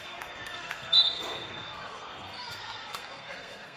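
A short, sharp basketball referee's whistle blast about a second in, the loudest sound, over a ball bouncing on the hardwood, sneaker squeaks and voices in the gym.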